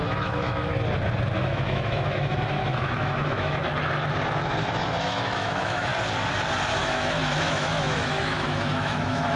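A pack of dirt-track modified race cars running hard around the oval: a steady, loud drone of many V8 engines at once. Engine pitch sweeps up and down as cars go by in the second half.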